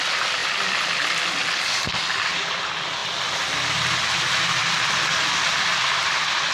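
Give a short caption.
Ghevar batter frying in hot ghee in a steel kadhai: a steady sizzling hiss.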